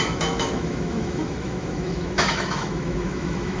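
Restaurant clatter of dishes and utensils: a few quick clinks in the first second and a brief louder clatter about two and a half seconds in, over a steady low hum.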